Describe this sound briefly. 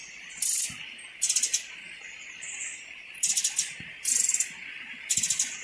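Tropical forest sounds.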